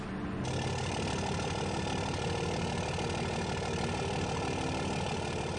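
Cummins diesel truck engine running at a steady speed with an even, rapid firing pulse.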